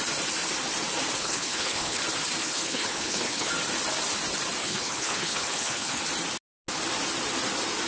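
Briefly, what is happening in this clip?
Hailstorm with heavy rain pelting down.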